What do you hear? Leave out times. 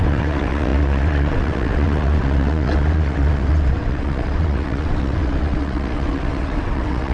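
Road traffic going by, a steady wash of car noise that swells and eases as vehicles pass.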